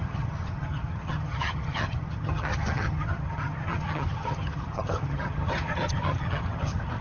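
Belgian Malinois dog panting, with a scatter of short, sharp clicks over it.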